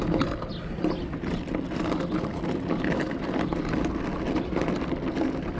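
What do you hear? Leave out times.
Bicycle being ridden, heard from a camera on the rider's chest.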